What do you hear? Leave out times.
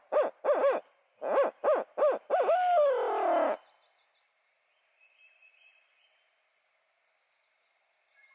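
Barred owl hoot, loud and close, as a turkey hunter's locator call: two phrases of hoots in the 'who cooks for you, who cooks for you-all' rhythm, the last note drawn out and falling. It is called to shock a turkey into gobbling.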